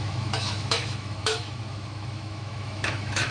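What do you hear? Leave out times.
Tofu strips and ginger sizzling in hot oil in a metal wok.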